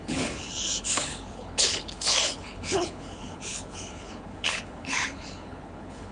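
A small child making a run of short, breathy puffs and huffs, about nine in all between a second and five seconds in, mostly breath with little voice in it.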